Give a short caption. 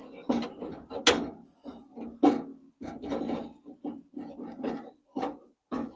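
Hands and a grease tube knocking and rubbing against the steel door and window mechanism while white lithium grease is worked onto the window's nylon roller: a quiet start.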